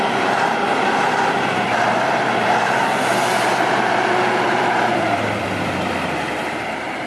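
KrAZ heavy truck's diesel engine running under load as the truck pushes through an icy river, a steady drone whose note drops and fades a little past halfway. Near the end a sudden, louder rushing noise comes in.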